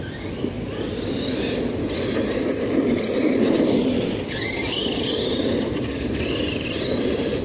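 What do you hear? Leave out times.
Redcat Terremoto V2 RC monster truck's Turnigy XK-4074 2000KV brushless motor and drivetrain whining, rising in pitch again and again as the throttle is punched, over a steady rumble of its tyres rolling on brick paving.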